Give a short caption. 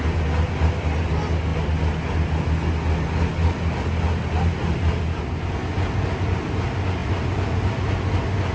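Limited Pro Stock pulling tractor's turbocharged diesel engine idling steadily.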